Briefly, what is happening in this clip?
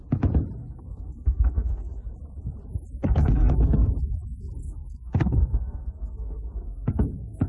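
Aerial firework shells bursting in a festive salute.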